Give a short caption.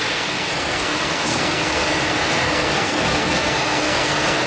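Industrial continuous nut-frying line running: a loud, steady mechanical noise with a constant hum.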